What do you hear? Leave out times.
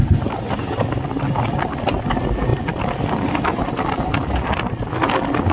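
Royal Enfield single-cylinder motorcycle pulling away, its engine pulses in the first moment giving way to steady wind noise on the microphone as it rides.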